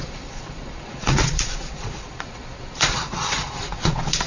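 A cardboard box handled on a table with gloved hands: a handful of sharp knocks and taps as it is picked up, turned and set down, the sharpest about three seconds in.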